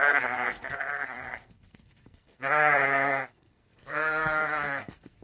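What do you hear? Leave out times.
Sheep bleating: a series of separate long, wavering bleats, with a few short thumps among the later ones.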